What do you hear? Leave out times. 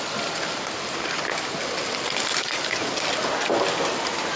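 Tamarind leaves and twigs rustling and snapping, with scattered sharp cracks.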